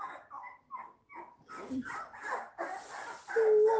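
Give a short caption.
Very young Labrador Retriever puppies, 17 days old, whining and squealing.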